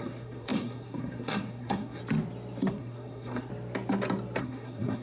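Scattered sharp clicks and light knocks, the loudest about a second in, from hands and a phone handling an empty glass aquarium and its plastic hood, over a steady low hum.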